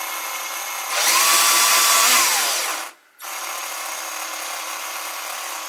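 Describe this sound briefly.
Parkside cordless drill running steadily as a power feed, turning a milling machine's table feed screw through a slip-on driving dog. It stops and starts a few times and has two brief spells of louder, faster running.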